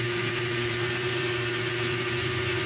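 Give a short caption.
Steady electrical hum made of several constant tones, unchanging throughout.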